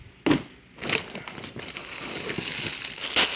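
Clear plastic packaging around a scarf crinkling as it is picked up and handled, after a single short rustle less than half a second in.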